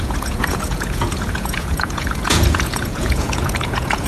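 Four young dogs eating broth-soaked bread from a metal pan: wet chewing and lapping with many small irregular clicks, and one sharper click about two and a half seconds in.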